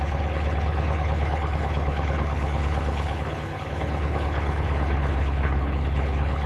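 Outrigger boat's engine running steadily under way at sea, a loud low drone with rushing water and wind over it; the level dips briefly about halfway through.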